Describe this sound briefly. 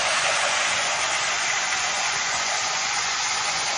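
Waterfall rushing steadily: an even, constant hiss of falling water.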